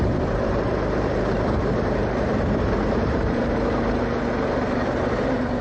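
Motor vehicle running steadily on the move: a continuous engine rumble mixed with road and wind noise, which fades out near the end.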